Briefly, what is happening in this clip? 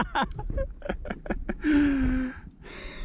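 Voices chatting over a marine radio.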